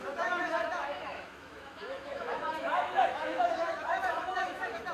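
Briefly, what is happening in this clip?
Several voices talking over one another in indistinct chatter.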